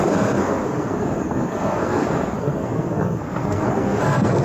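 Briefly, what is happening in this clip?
Lake Michigan surf.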